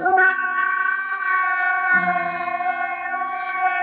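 A man's long, drawn-out wailing cry, held on one high pitch for several seconds and sagging slightly at the end.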